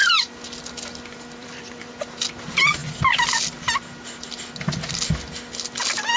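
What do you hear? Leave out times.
Several short high-pitched whines that slide up and down in pitch, over soft thuds of hands kneading and patting warm dough into flour on a baking sheet.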